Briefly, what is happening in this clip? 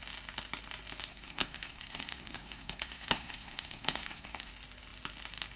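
A fatty piece of A5 Japanese wagyu sizzling on a hot griddle plate as its fat renders out.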